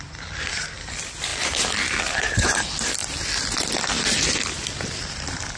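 Dry fallen leaves and twigs on the forest floor rustling and crackling in a run of small, irregular crackles, busiest in the middle.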